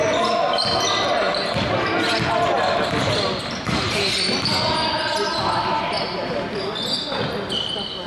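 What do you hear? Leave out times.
Live basketball play in an echoing sports hall: the ball bouncing on the wooden court, short high squeaks of shoes on the floor, and players' and coaches' indistinct shouts.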